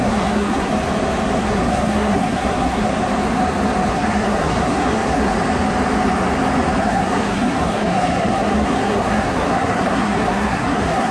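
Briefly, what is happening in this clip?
Cabin noise of a rubber-tyred Sapporo Subway Tōhō Line train running at steady speed through the tunnel: a continuous low rumble with a steady hum above it, holding an even level throughout.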